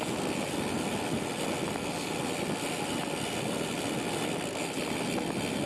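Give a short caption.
Wind rushing over the microphone of a handlebar-mounted camera on a moving bicycle, a loud, steady buffeting.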